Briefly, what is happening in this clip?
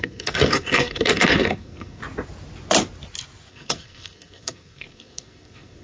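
Light plastic clicks, taps and brief rustles of small plastic items and packaging being handled.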